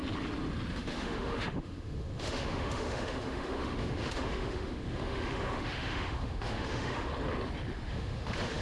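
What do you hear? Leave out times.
Wind rushing over the handlebar camera's microphone and knobby mountain bike tyres rolling on a dirt trail, with the bike rattling and knocking irregularly over bumps.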